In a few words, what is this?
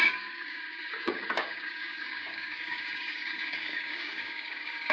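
frying onions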